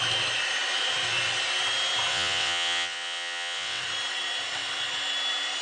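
Electric hand mixer running steadily, its twin beaters whisking a runny cream mixture in a glass bowl, with a high motor whine. It drops slightly in level a little under three seconds in.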